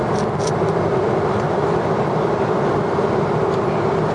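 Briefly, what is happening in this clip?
Steady cabin noise of a Boeing 777-300ER airliner in cruise: a constant, loud rush of airflow and engine noise. A few faint clicks sound through it.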